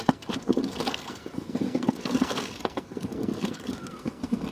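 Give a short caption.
White button mushrooms knocking and clattering against a large aluminium tray as hands turn them over. Some handfuls drop into an aluminium pot of water for washing. The clicks and knocks are dense and uneven throughout.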